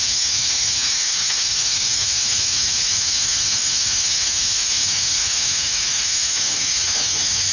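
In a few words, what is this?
spray paint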